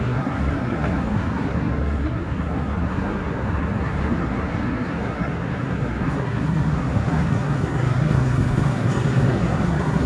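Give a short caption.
Steady city road traffic: a continuous wash of engine and tyre noise.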